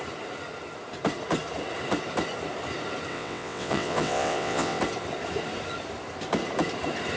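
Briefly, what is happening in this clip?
C57 steam locomotive working with steady rhythmic exhaust chuffs.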